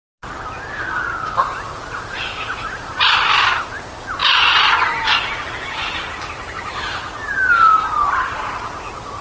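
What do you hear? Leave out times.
Birds chirping and trilling in a busy chorus, with a northern cardinal's clear whistles that slide down in pitch, repeated several times.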